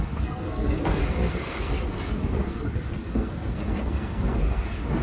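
Steam train, hauled by the Thomas A. Edison coal-fired steam locomotive, rolling slowly: a steady low rumble of the cars with scattered light clicks of the wheels on the rails, heard from the open car just behind the tender.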